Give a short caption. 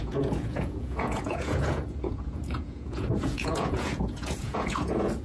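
People eating close to the microphone: soft, irregular chewing and biting sounds.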